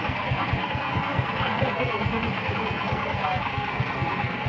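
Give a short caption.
Komatsu forklift's engine running steadily at idle.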